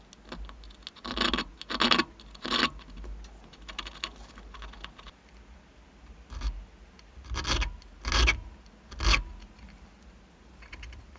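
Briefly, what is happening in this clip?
Needle file scraping in short, uneven hand strokes across a small brass lighter part, about a dozen strokes with pauses between.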